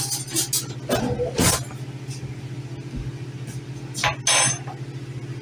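Scattered knocks and clinks of a metal spoon, a knife and dishes being handled and set down on a kitchen counter: a sharp knock about one and a half seconds in, and a ringing metal clink near the end. A steady low hum runs underneath.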